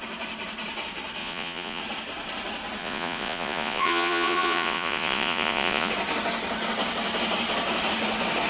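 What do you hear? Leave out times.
Steam train running, a steady rumble that grows louder.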